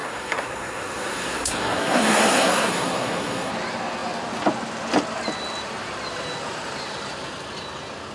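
A motor vehicle passing on the road, its noise swelling to a peak about two seconds in and then slowly fading, with a few light clicks.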